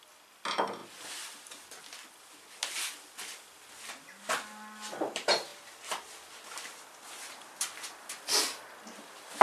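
Workshop handling noises: tools and pieces of wood knocked and set down on a wooden workbench, with footsteps, after about a second of near quiet. A short drawn-out tone sounds about four and a half seconds in, and a sharp knock, the loudest sound, comes just before the end as a mallet is set down on the bench.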